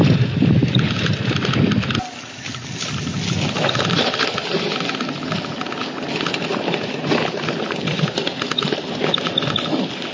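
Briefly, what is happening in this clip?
Mountain bike clattering over a rough dirt path: a dense run of small rattles, knocks and clicks.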